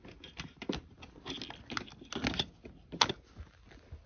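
A plug being pushed into a plastic extension lead and cables being handled: a series of small irregular plastic clicks and knocks, the sharpest just after three seconds in.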